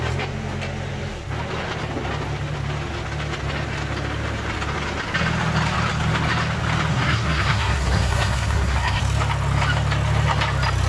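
Vintage Bristol 25 crawler dozer running under load as it pushes a pile of pine needles and soil with its blade, a steady engine note with clattering from its steel tracks. Louder from about five and a half seconds in, as the machine is closer.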